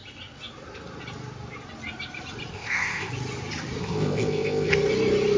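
Birds calling in short scattered calls, with a brief louder call about three seconds in, over a steady low hum that grows louder in the second half.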